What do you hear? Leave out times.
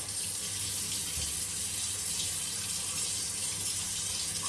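Shower water running steadily, an even hiss of spray.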